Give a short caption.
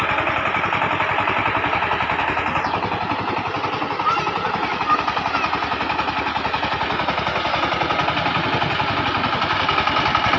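SIFANG 20-horsepower power tiller's single-cylinder diesel engine running steadily under load, its wheels and plough churning mud in a flooded paddy field.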